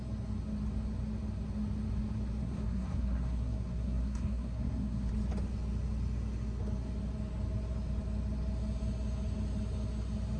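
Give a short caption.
John Deere 245 excavator's diesel engine running steadily as the machine digs, heard from inside the operator's cab.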